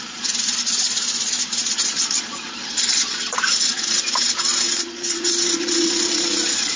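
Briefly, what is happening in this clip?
Sandpaper rubbed by hand over a small wooden dish, a dry rasping hiss in back-and-forth strokes with short pauses between, smoothing the wood.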